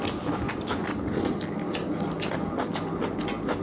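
Close-miked eating of mutton biryani by hand: chewing and biting, heard as many irregular sharp clicks.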